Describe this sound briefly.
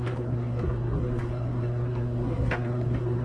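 Clothes dryer running with a steady low hum from its motor and drum.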